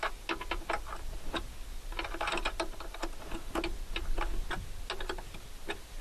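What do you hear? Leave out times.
Irregular metallic clicks and taps, often in short clusters, from hand tools working on a diesel fuel-filter holder and its bolts.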